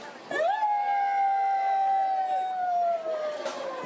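A single voice holding one long high call: it swoops up about half a second in, then holds and slowly sinks in pitch over about three seconds.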